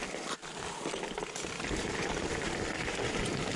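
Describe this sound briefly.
Mountain bike riding down a rocky forest singletrack: tyres rolling and crunching over dirt, leaves and loose stones, with frequent rattles and knocks from the bike and a low rumble of wind noise.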